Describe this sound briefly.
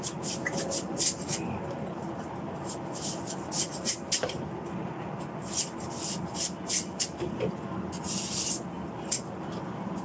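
A cleaver blade scraping and shaving the skin off a celtuce (stem lettuce) stem, in many quick, short strokes that come in irregular runs, over a steady low hum.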